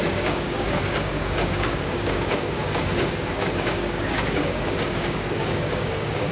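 Snack-packing machinery running: a steady mechanical hum with a stream of clicks and clacks, several a second, from an automatic bagging machine turning out sealed chip packets.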